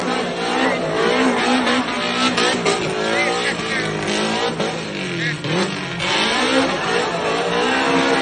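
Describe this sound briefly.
Car engine revving hard in repeated rises and falls as the car drifts and spins on wet pavement.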